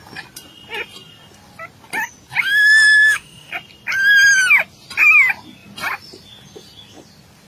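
A young puppy crying in high-pitched whines: two long, level cries about two and a half and four seconds in, then a shorter cry that falls in pitch, with small squeaks in between.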